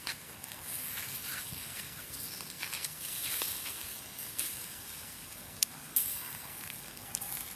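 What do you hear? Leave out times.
Chicken grilling on a wire rack over charcoal embers: the coals crackle with many sharp pops, as fat drips onto them.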